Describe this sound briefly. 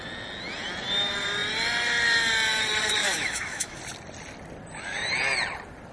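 Motor of a small radio-controlled offshore racing boat whining as it runs on the water.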